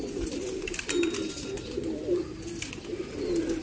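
Domestic pigeons cooing, low wavering coos repeating one after another.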